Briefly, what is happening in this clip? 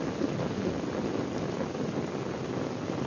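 Heavy rain falling steadily, a dense, even rush of noise.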